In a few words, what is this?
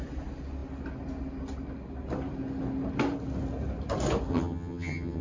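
sliding door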